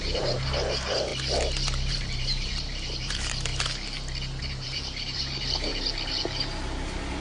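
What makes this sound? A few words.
frogs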